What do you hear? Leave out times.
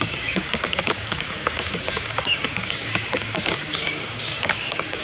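Rain pattering steadily, with many sharp drops throughout.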